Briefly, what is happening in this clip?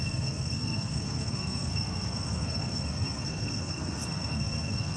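Cicadas droning steadily at one unchanging high pitch, over a low rumble.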